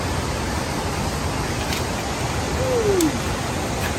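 Fast river current rushing steadily over rocks, with a brief falling tone a little after the midpoint.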